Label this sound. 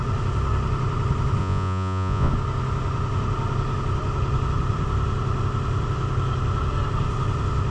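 engine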